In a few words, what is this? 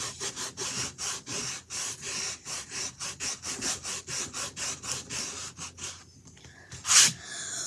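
eraser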